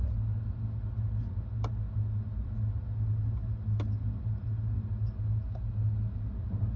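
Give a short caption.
Steady low rumble of a Sunrise Express 285-series sleeper train running, heard inside a compartment, with a few light clicks.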